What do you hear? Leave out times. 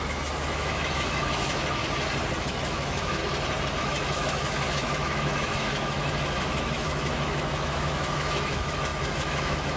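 Class 52 'Western' diesel-hydraulic locomotive idling steadily on its Maybach engines while it stands still, a steady low engine hum with a high whine over it.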